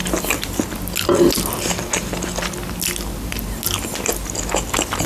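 Close-miked chewing of a mouthful of fried sausage: a string of small irregular clicks and smacks from the mouth.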